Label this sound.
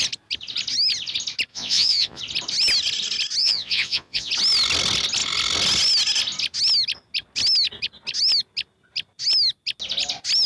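bird calls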